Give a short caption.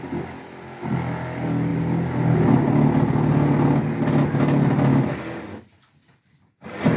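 An electric power tool running steadily in long stretches, cutting into the wooden floorboards to open up the floor.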